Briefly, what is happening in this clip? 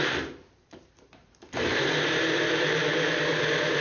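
Nutribullet blender motor running as soaked cashews and water are blended into cashew milk.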